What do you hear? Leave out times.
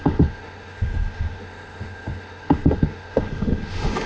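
Computer mouse clicking and knocking on the desk in short groups of one or two clicks, over a steady electrical hum from the computer and microphone.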